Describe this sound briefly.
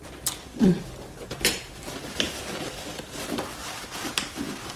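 Close-miked chewing of deshelled seafood boil (shrimp and lobster tail).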